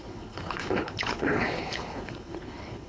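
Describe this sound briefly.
Close-miked eating sounds from biting and chewing a pista kulfi ice cream bar: irregular short bites and mouth clicks.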